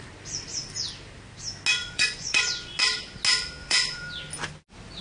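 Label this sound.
metal tools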